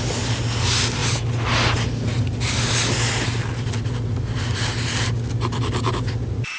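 Pencil lead scratching across sketchbook paper in irregular short strokes, over a low steady hum. The sound cuts off abruptly near the end.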